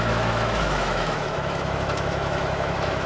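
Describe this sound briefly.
John Deere 955 compact tractor's three-cylinder diesel engine running steadily as the tractor drives on grass.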